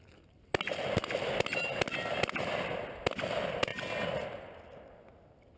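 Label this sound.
shotgun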